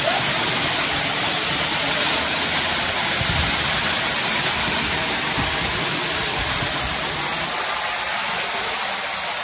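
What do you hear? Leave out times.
Steady rush of a large waterfall, heard from close up on the walkway behind the falling water.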